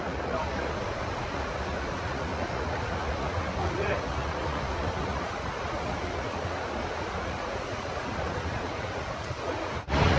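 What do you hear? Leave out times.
Outdoor ambience of steady, even noise with no distinct source.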